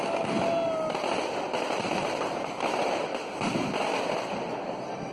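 Aerial fireworks bursting overhead: a dense run of bangs and crackles, with a steady whistle during the first second.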